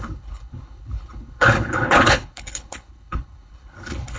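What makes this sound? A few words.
pouring cream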